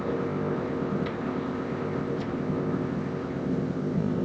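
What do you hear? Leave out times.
Porsche 911 Carrera S (997 Gen II) flat-six engine and tyre noise heard from inside the cabin, running at a steady cruise with no revving.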